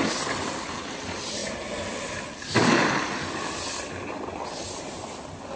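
Brooms and long-handled grain rakes swishing and scraping through rice grain spread on a concrete floor, in repeated strokes about once a second, the loudest about two and a half seconds in.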